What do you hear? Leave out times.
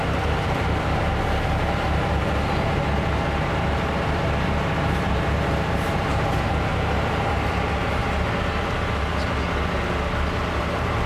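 Engines of the Sea Bass water bus running steadily, heard from on board: a loud, even drone.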